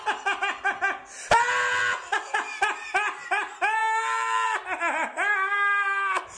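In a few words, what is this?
laughter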